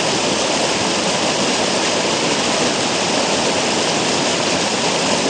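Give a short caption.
Stream water rushing and splashing over and around a rock, steady and loud.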